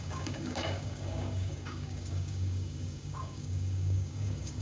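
A spoon scraping and clinking against the side of a metal pressure cooker as cooked biryani rice is stirred. There is a sharp clink under a second in and a few softer ones after it, over a steady low hum.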